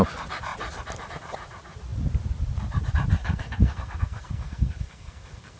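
A dog panting close by: quick, steady breaths, about six a second.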